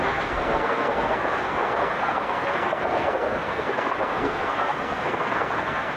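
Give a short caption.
Steady roar from an erupting volcanic crater as a thick ash plume billows up over glowing lava, an even rushing rumble with no separate blasts.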